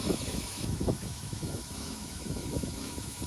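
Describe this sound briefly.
A pot of vegetables in water boiling hard, a dense bubbling hiss with irregular low pops.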